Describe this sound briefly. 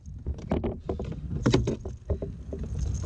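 Wind buffeting the microphone on a kayak at sea, with scattered knocks and rattles of fishing gear being handled.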